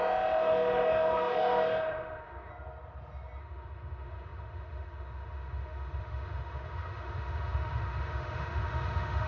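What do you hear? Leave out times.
Diesel locomotive air horn sounding a multi-note chord: the tail of one blast.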